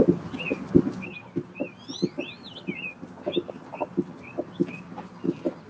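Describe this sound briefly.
Birds chirping over and over in short calls.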